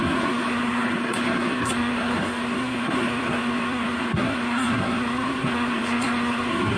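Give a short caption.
Eating by hand: scattered soft clicks and knocks as fries and fried food are picked up and chewed, over a steady electrical hum.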